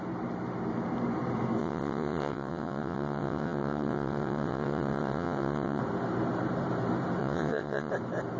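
Tugboat's diesel engine running steadily under way, a low even drone, with a light tow of barges made up alongside.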